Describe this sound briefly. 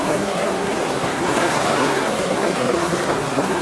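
Mountain river rushing, a steady, even noise of fast-flowing water.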